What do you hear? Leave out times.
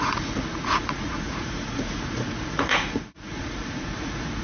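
Small metal parts and seal rings clicking and scraping as they are handled and fitted by hand into a tool's metal front housing.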